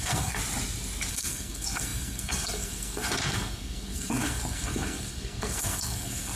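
Spatula stirring and scraping fried rice with peas, carrots and egg around a hot frying pan, the rice sizzling lightly. The scrapes come irregularly, the loudest about three seconds in.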